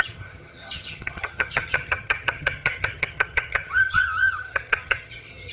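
Indian ringneck parakeet making a fast run of short clicking chirps, about five a second, with a brief warbling whistle about four seconds in.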